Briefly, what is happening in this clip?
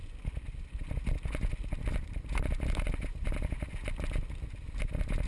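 Mountain bike ridden over a rough dirt trail, picked up by a camera mounted on the bike or rider: wind rumbling on the microphone with constant irregular rattling and knocking over the bumps.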